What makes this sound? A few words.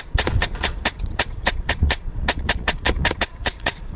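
airsoft gun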